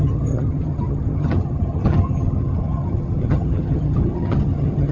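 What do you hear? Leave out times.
Narrow-gauge railway coaches rolling past close by: a steady low rumble of wheels on track.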